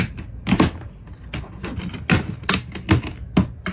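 DVD cases and discs being handled: about a dozen irregular sharp plastic clicks and taps.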